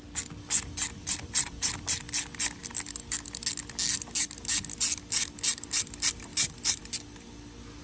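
Hand socket ratchet clicking quickly, about four clicks a second, as it backs a nut off the metal strap on an outboard starter motor; the clicking stops about seven seconds in.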